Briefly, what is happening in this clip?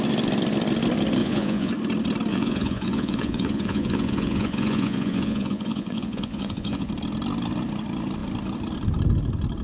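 Engine of a one-third-scale radio-controlled Mitsubishi A6M Zero model running while it taxis. The engine opens up with a rising pitch for the take-off run.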